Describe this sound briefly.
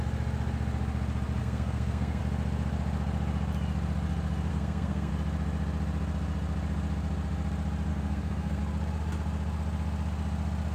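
Black garden tractor's small engine running steadily as it is driven slowly.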